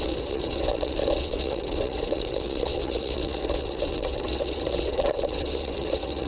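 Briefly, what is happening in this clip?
Steady muffled rumble and light rattle of a road bike rolling uphill on tarmac, picked up through a handlebar-mounted camera.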